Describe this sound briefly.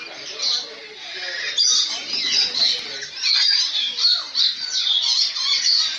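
Caged birds chirping and calling in an aviary.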